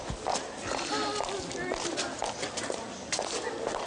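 Footsteps of several people climbing concrete steps, irregular, roughly two steps a second, with indistinct voices in the background.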